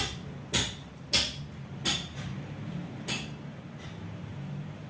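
Metal tweezers clicking against parts of an opened laptop while picking out cotton lint, about five light clicks in the first three and a half seconds, then only a faint low hum.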